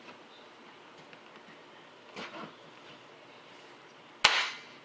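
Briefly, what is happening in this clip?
A wooden reproduction buttstock is handled and pressed against the steel receiver of a Winchester 1895 lever-action rifle on a wooden bench.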